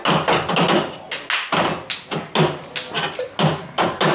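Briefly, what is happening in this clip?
A group of girls doing a cup routine: hand claps and cups knocked and slapped on a tabletop in a fast repeating rhythm.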